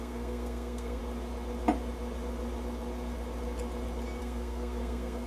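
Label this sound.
hand tap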